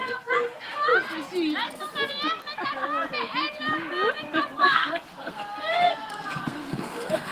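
Young voices chattering and calling out throughout, high-pitched, with a long drawn-out call about six seconds in.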